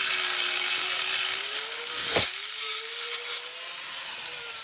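Small cutoff-wheel grinder whining at high speed while its wheel grinds through the seam between a tack-welded steel plate and the frame, opening the gap so the weld will penetrate fully. There is one sharp catch about halfway through, and after about three and a half seconds the grinding hiss drops away, leaving the tool's whine as the wheel comes off the metal.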